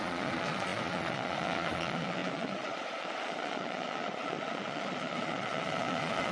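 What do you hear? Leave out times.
Heavy truck's diesel engine running under load.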